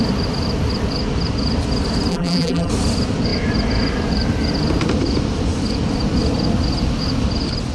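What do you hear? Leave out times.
Crickets chirping in a steady, even rhythm over a low steady rumble.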